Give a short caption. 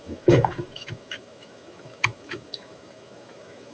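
Clicks of a computer mouse.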